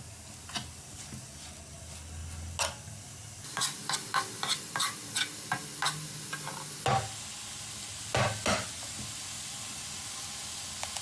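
Wooden spoon stirring crumbled tofu in a nonstick frying pan over a faint sizzle, with a run of quick clicks and scrapes against the pan, then a few louder knocks of the spoon on the pan near the end.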